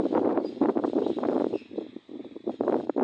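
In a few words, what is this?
bird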